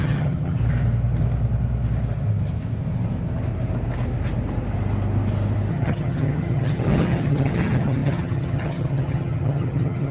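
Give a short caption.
Bus engine running, heard from inside the passenger cabin.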